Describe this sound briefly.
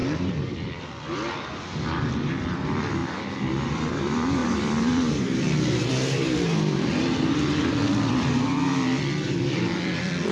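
Motocross bikes racing around a dirt track, their engines revving up and down as the riders open and close the throttle. Several bikes are heard at once.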